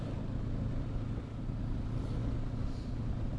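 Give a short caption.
2019 Honda CB500X's parallel-twin engine running at a steady cruising pace as the motorcycle is ridden, a constant low drone with wind hiss over it.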